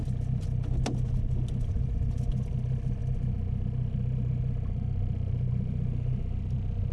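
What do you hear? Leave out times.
Boat's outboard motor running steadily with a low hum.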